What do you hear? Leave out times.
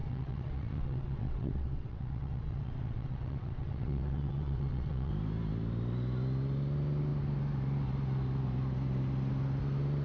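2021 Yamaha MT-09's inline three-cylinder engine running through an Akrapovič exhaust while riding.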